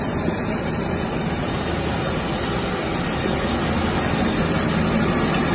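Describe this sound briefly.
Tractor engine running steadily under load as it pulls a seed drill through heavy ploughed soil.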